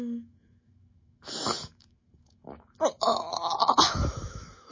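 A woman crying theatrically: a held wail tails off at the start, a sharp breath comes about one and a half seconds in, then a long, strained, sobbing cry fills the last two seconds.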